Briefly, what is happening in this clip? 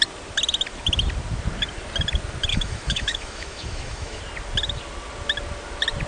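Red-footed falcons calling in short series of rapid, high chattering notes, repeated several times as the male arrives at the nest with food for the chicks.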